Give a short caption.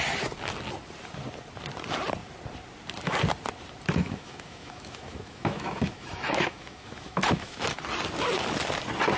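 Boots crunching in snow and the rustle of a packed hot tent's fabric as it is unstrapped and pulled out of its carry bag.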